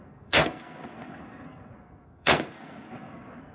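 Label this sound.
rifle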